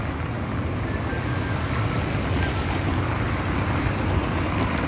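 Street traffic: a car driving past on a city street, over a steady low rumble.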